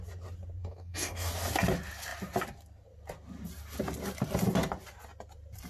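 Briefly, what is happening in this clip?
Cardboard product box being handled and opened by hand: card rubbing and sliding, paper tearing and rustling as the inner tray and inserts come out, with a few louder sharp knocks scattered through.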